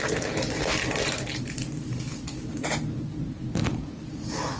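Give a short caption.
Crinkling and rustling of a plastic-covered diamond painting canvas being handled and turned.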